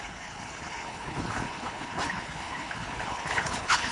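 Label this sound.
metal props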